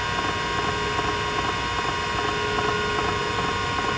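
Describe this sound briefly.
Steady hum with several held whining tones from a running Miniscribe 3425 20 MB MFM hard drive and the 286 computer it is connected to, the drive spinning while a disk surface scan reads it.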